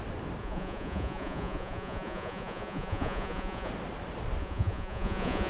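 Sea waves washing against concrete wave-breaking blocks, with wind buffeting the microphone; a louder wash of surf builds about four and a half seconds in.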